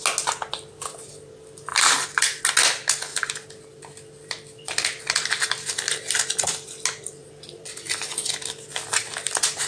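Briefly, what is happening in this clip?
Plastic Kinder Joy toy capsule being pried open and handled, with clicks of the plastic shell and the crinkling of the paper leaflet and wrapping inside, in irregular bursts.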